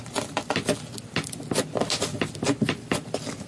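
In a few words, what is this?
slime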